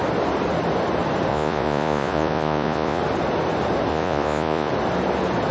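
Steady, even hiss-like noise with no swells, breaks or rhythm: the masking noise bed of a subliminal audio track, under which the affirmations are hidden.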